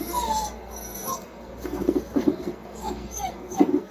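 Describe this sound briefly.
Chihuahua puppy whimpering in a string of short, high, sliding whines.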